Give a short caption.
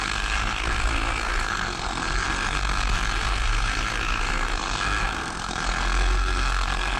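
Racing kart engine running hard at high revs, with a low rumble of wind on the onboard microphone.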